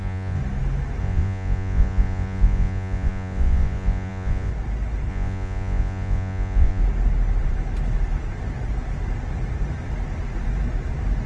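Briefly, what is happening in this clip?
A car being driven.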